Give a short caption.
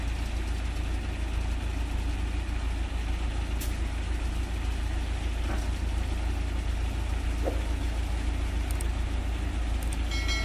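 Heavy diesel engines of construction machinery idling steadily, a low, even rumble with no revving.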